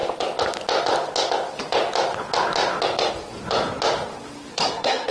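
Chalk tapping and scratching on a chalkboard as characters are written: an irregular run of sharp taps, a few per second.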